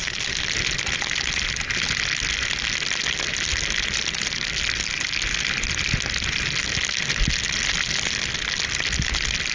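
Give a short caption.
Snowboard sliding through fresh powder snow: a steady rushing hiss, with a few dull low thumps now and then.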